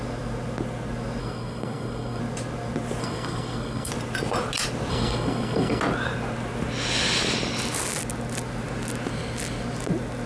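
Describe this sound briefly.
Tobacco pipe being puffed, with soft lip pops, short breathy exhales of smoke and a few sharp clicks, over a steady low hum.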